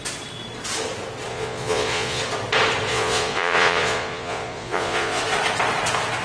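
Chalk writing on a blackboard: an irregular run of sharp taps and short scratchy strokes as letters are chalked on.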